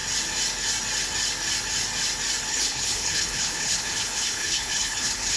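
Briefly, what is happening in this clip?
Aillio Bullet R1 V2 drum coffee roaster running mid-roast: a batch of coffee beans tumbling in the rotating drum with a steady hiss from the fan, pulsing evenly. The beans are still early in the roast, around 145 °C and well short of first crack.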